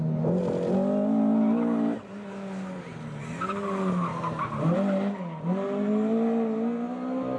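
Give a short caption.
Classic rally cars driven hard one after another. Their engines rev up through the gears in repeated rising steps, and their tyres squeal as they slide sideways through corners.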